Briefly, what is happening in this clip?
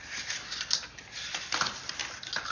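Paper cupcake liners being peeled apart from a stack and set into metal muffin tins.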